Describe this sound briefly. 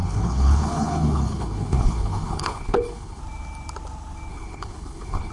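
Wheeled excavator's diesel engine revving up and down repeatedly under load as the machine works, with a steady, faint high-pitched beeping alarm. Several sharp metallic knocks.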